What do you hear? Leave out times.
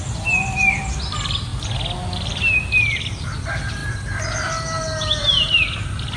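Garden ambience with small birds chirping in short, falling calls over a low steady hum.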